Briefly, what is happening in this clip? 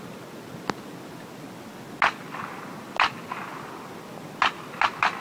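Shotgun shots from other stands on a clay shooting ground.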